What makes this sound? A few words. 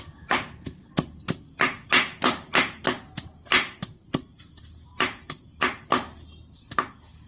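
insects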